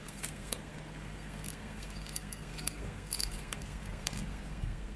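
Scattered light clicks and crinkles from hands handling a chocolate surprise egg and its wrapping, over a steady low hum.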